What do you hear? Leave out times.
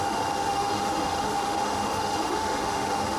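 Homemade used-oil double-burner stove running: a steady rush from its two 12-volt blower fans and the forced-air flame, with one steady mid-pitched hum over it.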